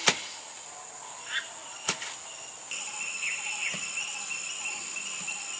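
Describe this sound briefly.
A steady high-pitched chorus of insects.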